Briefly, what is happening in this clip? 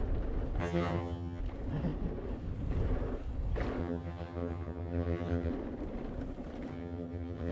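Mountain bike being ridden on a trail: wind rumbling on the camera microphone, with the bike rattling and knocking over rough ground a few times.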